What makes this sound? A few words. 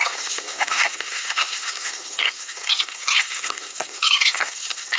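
frog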